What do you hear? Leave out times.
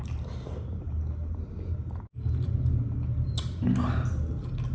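A man chewing mouthfuls of fish curry and rice that he eats by hand, with small clicks and mouth noises.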